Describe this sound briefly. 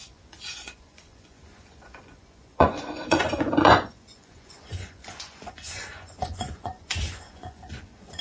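Metal spoon scraping and clinking against a glass bowl while stirring a dry spice mix of ground powders and whole spices.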